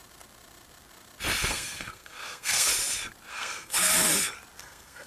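A person close to the microphone breathing out hard three times, in loud breathy gasps or sighs about a second apart, the third with some voice in it. Short quick breaths follow near the end.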